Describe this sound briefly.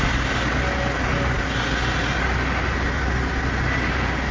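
Tata Hitachi EX110 crawler excavator's diesel engine running steadily under load while it works its boom and tracks.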